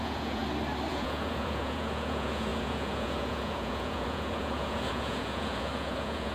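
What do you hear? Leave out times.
Tractor-driven paddy thresher running steadily while threshing rice, its drum and blower making a loud, even mechanical drone together with the tractor's engine.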